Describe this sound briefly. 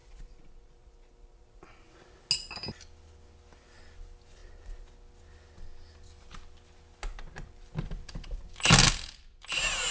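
Hammer blows on a steel punch driving parts out of a Farmall Super C's hydraulic pump body.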